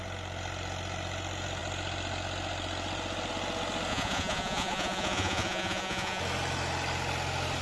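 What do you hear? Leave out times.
Fiat 480 tractor's three-cylinder diesel engine running steadily as the tractor works the field. The sound grows gradually quieter.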